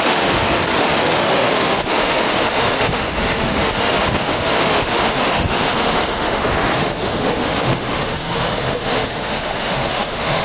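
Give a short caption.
Hurricane-force wind and heavy rain, gusts buffeting the microphone in a steady rushing noise that shifts abruptly in loudness a few times.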